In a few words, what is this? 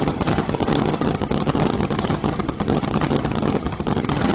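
fireworks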